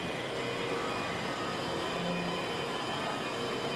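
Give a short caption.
Motor-driven carving spindle running steadily while a man-made rock crystal snuff bottle blank is ground against its spinning tip.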